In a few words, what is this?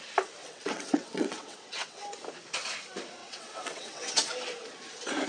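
clicks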